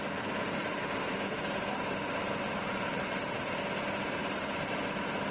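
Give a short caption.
A machine running steadily: a loud, even drone with several constant tones that never change in pitch.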